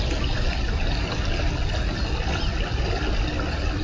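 Wind buffeting the microphone: a steady, uneven low rumble with a light hiss of open air over it.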